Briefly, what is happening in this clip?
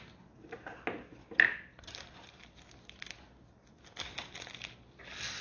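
Crinkling of a small plastic bag of diamond-painting drills being handled and opened.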